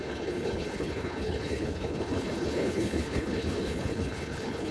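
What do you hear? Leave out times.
Freight train of covered hopper cars rolling past steadily, with the continuous noise of steel wheels running on the rails.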